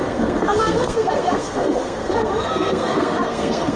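Voices and chatter, with a short laugh about two seconds in.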